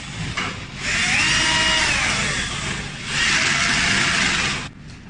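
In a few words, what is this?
drill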